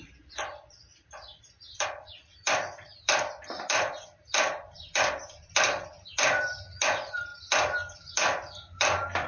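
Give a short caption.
Paper masking tape being torn off the roll in short strips and pressed onto cardboard.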